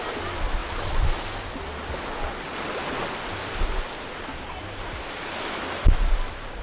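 Surf washing onto the beach, with gusts of wind buffeting the microphone that grow stronger in the last couple of seconds.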